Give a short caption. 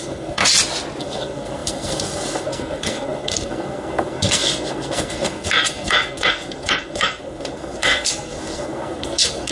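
Chef's knife chopping green bell pepper and onion on a plastic cutting mat: sharp knocks of the blade on the board, in quick runs with short pauses between them.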